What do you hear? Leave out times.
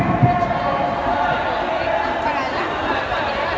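Several people talking at once.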